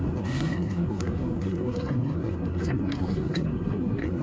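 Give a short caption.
Cat eating from a ceramic bowl: many small, irregular chewing clicks, over a steady low hum.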